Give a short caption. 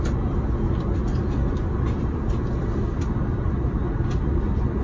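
Steady low rumble of an Airbus A380's cabin noise, engines and air flow, holding an even level throughout, with a few faint rustles of menu pages now and then.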